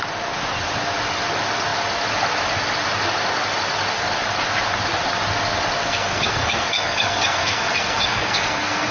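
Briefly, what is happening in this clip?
Steady rush of falling water.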